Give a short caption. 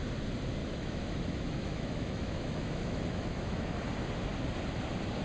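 Ocean surf: rows of waves breaking and washing in, a steady, dense wash of noise heaviest in the low end.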